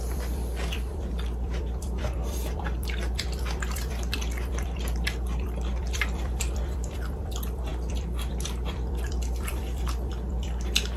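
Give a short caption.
People eating close to the microphone: chewing, with scattered small clicks and taps of chopsticks against bowls, over a steady low hum.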